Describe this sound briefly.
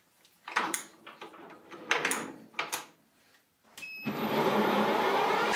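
Metal clanks and clicks as an aluminium disc is fitted into a metal lathe's chuck.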